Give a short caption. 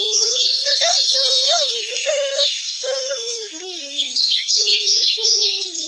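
A wandering hummed tune, the little golden creature's humming, over a steady bed of birdsong chirping.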